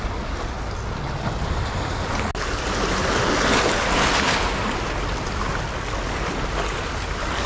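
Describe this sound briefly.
Small sea waves washing in over shoreline rocks.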